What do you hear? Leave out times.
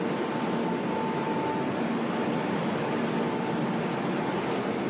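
Salt production line machinery running: a loud, steady industrial din with a constant low hum.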